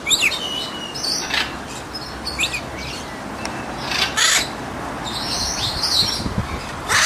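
Hawk-headed parrot calling: a few short chirps and whistles, then two loud, harsh squawks, one about four seconds in and one near the end, where the sound cuts off suddenly.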